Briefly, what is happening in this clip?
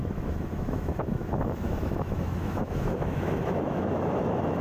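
Motorcycle running along at road speed, with wind buffeting the microphone.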